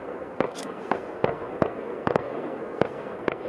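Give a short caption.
Professional fireworks display: a continuous dense crackling and popping of many small bursts.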